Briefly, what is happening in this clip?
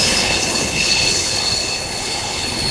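Finnish InterCity2 double-deck train, hauled by an Sr2 electric locomotive, arriving along the platform.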